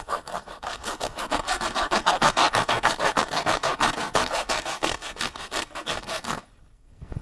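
A blade sawing back and forth through the top of a woven plastic sack of industrial salt, in quick, even strokes of about seven a second that stop about six and a half seconds in.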